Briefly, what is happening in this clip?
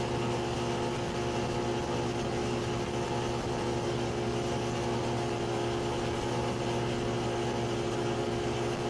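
Bass boat's outboard motor running steadily at an even speed, its pitch unchanging.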